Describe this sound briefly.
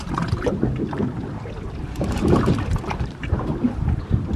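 Wind buffeting the microphone, with water lapping against a small boat's hull and a few scattered small knocks.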